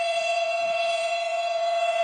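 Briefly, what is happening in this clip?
Federal Signal Model 5 outdoor warning siren sounding its steady alert signal: one loud held pitch with many overtones, at full speed after its wind-up. This is the county's routine weekly siren test.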